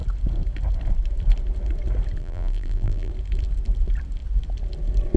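Muffled underwater sloshing and gurgling picked up by a submerged camera, with scattered faint clicks and taps.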